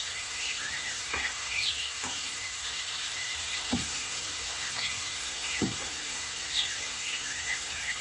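Onions and tomatoes frying with a steady low sizzle in a frying pan, with a wooden spatula knocking against the pan four times. Short bird chirps repeat about once a second.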